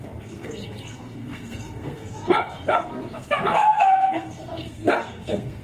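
A dog barking about four times, starting a little before halfway through, with one longer, drawn-out bark among them.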